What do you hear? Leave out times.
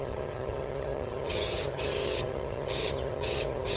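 Gravity-feed HVLP spray gun spraying acrylic enamel onto steel wheels: the trigger is pulled in many short hissing bursts of air and paint, with a few longer passes, over a steady hum.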